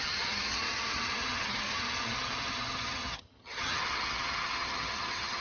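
Cordless drill running at speed, boring a mounting hole through a taped body panel for a widebody over-fender. It stops for a moment about three and a half seconds in, then starts up again.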